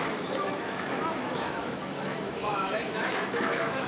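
Voices talking in a busy eatery, with a few knocks and clinks of metal ladles and bowls at the cooking station.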